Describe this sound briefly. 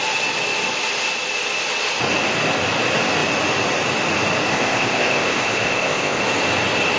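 Jet engine noise of an aircraft in flight.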